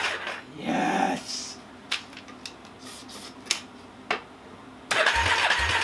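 Yamaha Warrior 350's single-cylinder four-stroke engine being cranked over on its electric starter with a rhythmic chugging, without starting. It spins in a short burst, goes quiet for a few seconds apart from a few clicks, then cranks again from about five seconds in, on a start attempt after a top-end rebuild.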